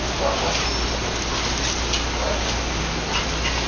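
Dogs' claws ticking faintly and sparsely on a concrete patio, over steady background noise.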